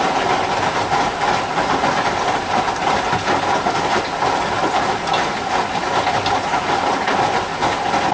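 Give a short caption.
Samsung WD136 front-loading washer-dryer's direct-drive drum tumbling a load of clothes in water, with rhythmic sloshing and splashing as the laundry falls.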